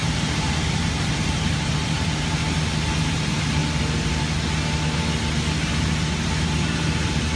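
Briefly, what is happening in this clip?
Small propeller plane's engine and propeller heard from inside the cabin in cruise: a loud, steady, deep drone with an even hum and a hiss of airflow over it.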